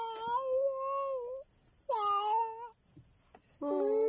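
A toddler vocalizing: two drawn-out, wordless calls held on a steady pitch. The first lasts about a second and a half; the second, about two seconds in, is shorter.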